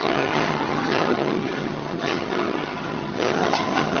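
Steady mechanical din of workshop machinery, with scattered sharp metallic knocks. About three and a half seconds in, the low rumble grows stronger as the shot moves to a belt-driven polishing spindle working a cooker lid.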